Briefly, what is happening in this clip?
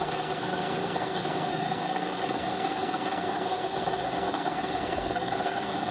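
A motor-driven machine running steadily at constant speed, with an even whine that does not change.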